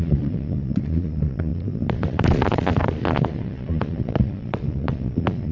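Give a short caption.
Aerial fireworks going off.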